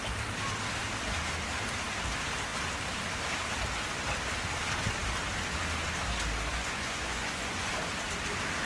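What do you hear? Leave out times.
A steady, even hiss like falling rain.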